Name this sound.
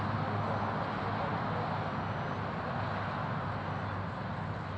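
vehicle engine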